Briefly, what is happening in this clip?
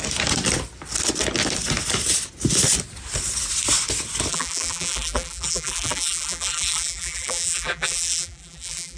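Paper sticker sheets rustling and crinkling as they are handled and leafed through, in many short, irregular rustles.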